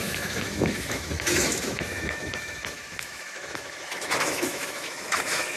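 A garbage truck idling faintly some distance down the street, with scattered light clicks and taps close by.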